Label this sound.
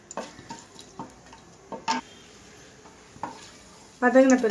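spatula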